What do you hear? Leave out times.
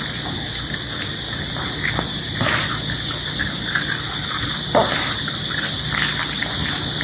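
Long-haired Chihuahua licking ice cream off a silicone stick: faint, scattered wet licks and tongue clicks, a few sharper ones standing out.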